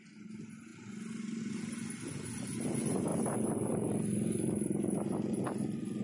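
Vehicle engines on the road: a low engine hum grows louder over the first few seconds, then from about three seconds in a steady, loud rush of engine and wind noise, as from a moving motorcycle riding behind a minibus.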